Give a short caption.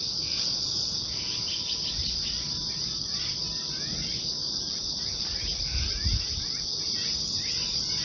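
Steady high-pitched chorus of crickets and other insects.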